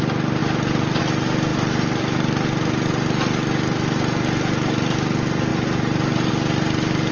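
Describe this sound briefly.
Small engine of a well-drilling rig running steadily under load, a constant mechanical drone.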